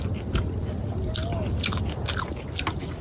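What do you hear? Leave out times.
Close-up mukbang eating sounds: a person chewing mouthfuls of rice and vegetable curry eaten by hand, with many small mouth clicks and smacks.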